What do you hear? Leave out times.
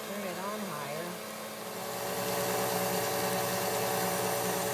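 Electric stand mixer running, its two beaters whipping ice cream base in a glass bowl.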